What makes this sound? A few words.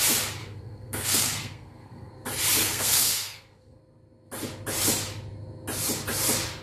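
steam iron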